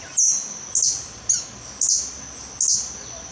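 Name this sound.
hummingbird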